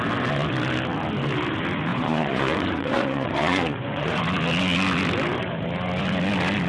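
Motocross motorcycle engines revving, several bikes at once, the pitch rising and falling as they accelerate and back off, easing off near the end.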